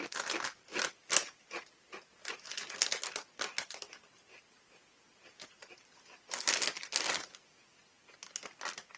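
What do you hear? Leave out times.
Close-up chewing of ridge-cut potato crisps: clusters of short, sharp crunches with pauses between, mixed with the crisp packet crinkling.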